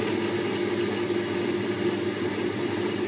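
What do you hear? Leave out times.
Premier wet grinder running with its dough-kneading attachment: the electric motor and turning stainless drum give a steady hum as a lump of dough is kneaded.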